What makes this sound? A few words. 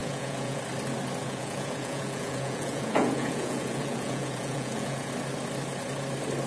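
crane engine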